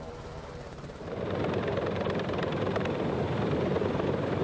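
Helicopter rotor and turbine noise. At first a UH-60 Black Hawk hovers with a steady hum. About a second in it gives way to a louder, rougher rotor noise from the coaxial-rotor Sikorsky-Boeing SB-1 Defiant flying low.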